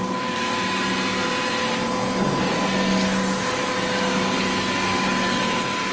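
Internal grinding machine running: a steady hum with high, even tones from the turning workpiece spindle, over a constant hiss of coolant pouring onto the part.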